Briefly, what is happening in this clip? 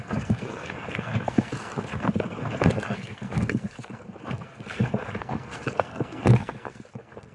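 Choppy waves slapping and splashing against the hull of an inflatable kayak in irregular surges, with wind buffeting the microphone.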